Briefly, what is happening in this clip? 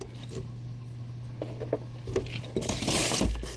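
Cardboard Funko Pop figure boxes being handled in a cardboard shipping carton with dividers.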